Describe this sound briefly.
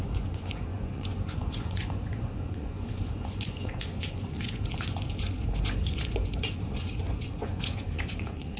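A small dog eating a soft mash of flaked salmon from a plate: steady chewing and biting with many small, quick clicks throughout, over a low steady hum.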